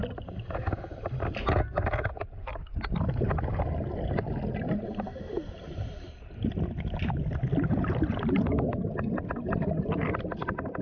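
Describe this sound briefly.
Exhaled air bubbles from a diver's regulator gurgling and rushing underwater in long bursts, one per breath.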